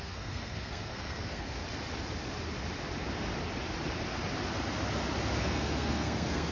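Steady rushing noise of rain and moving floodwater, slowly growing louder.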